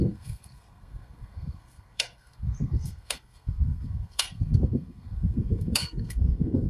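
Farrier's hand work on a horse's hoof: low, uneven rubbing and scuffing with about five sharp clicks scattered through.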